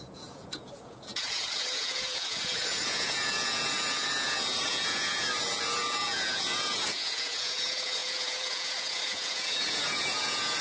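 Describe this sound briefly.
Abrasive cut-off disc grinding through sheet steel.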